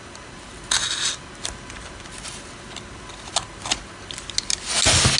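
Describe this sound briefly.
Plastic shrink-wrap film being slit and torn off a small cardboard box, in irregular bursts of crinkling and tearing with quiet gaps between.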